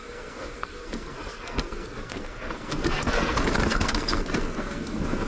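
Mountain bike rolling down a dirt singletrack: knobby tyres crackling over dirt and loose gravel, with wind rumbling on the microphone. It grows louder about halfway through as the bike picks up speed.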